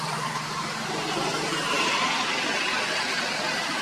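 A motor vehicle's engine running over steady outdoor background noise, its low hum fading out about one and a half seconds in.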